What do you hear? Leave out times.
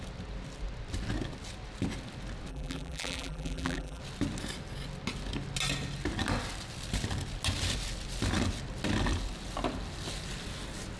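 Metal spatulas tapping, clacking and scraping on the steel cold plate of a rolled ice cream pan as a thin layer of chocolate-flecked ice cream is spread and smoothed.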